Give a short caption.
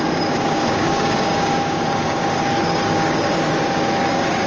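Helicopter engine and rotor running steadily under power, heard from inside the cabin, with a constant high whine over the noise, as the helicopter flies low over the ground and climbs away.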